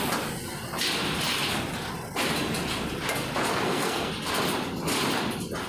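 Loaded trucks' tyres rolling over a ferry's steel loading ramp and deck grating, giving a series of loud thumps and clanks about every second or so as each axle crosses, over the low rumble of diesel truck engines.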